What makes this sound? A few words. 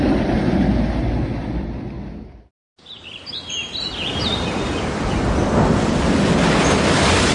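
ocean waves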